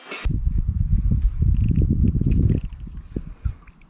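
Wind buffeting a kayak-mounted action camera's microphone: an uneven low rumble that gusts and eases off about three seconds in, with faint light clicks above it. It is preceded in the first half second by the fading end of an electric guitar note.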